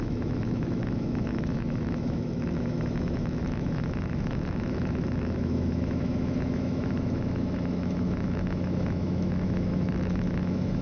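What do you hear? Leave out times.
Road vehicle's engine and tyre rumble while driving.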